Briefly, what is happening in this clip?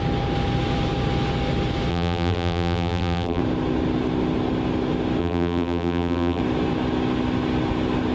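Helicopter engine and rotor noise heard inside the cabin: a loud, steady drone with a high whine, its tones shifting abruptly a few times.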